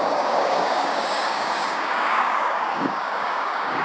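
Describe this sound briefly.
Passing lorries, engines and tyres on the road, with horn toots.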